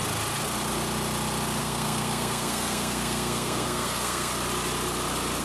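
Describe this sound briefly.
Multi-purpose chopper-shredder running steadily, its high-carbon steel blades chopping dry leaves and other plant material fed into it: a steady hum under a dense grinding noise.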